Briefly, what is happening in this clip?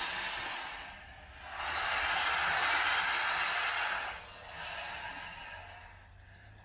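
Steam locomotive.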